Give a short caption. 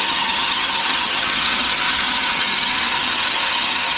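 Band sawmill blade ripping lengthwise through a large log, a steady, even cutting noise with the machine running underneath.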